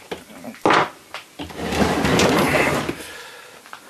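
A sharp knock about a second in, then a second and a half of scraping and rustling as the 3D printer's metal-cased power supply is shifted and lifted by hand.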